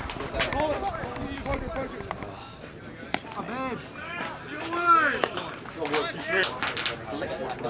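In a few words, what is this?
baseball bat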